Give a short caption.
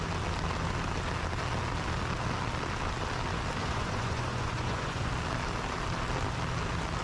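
Heavy rain falling steadily on paved ground, an even, unbroken hiss.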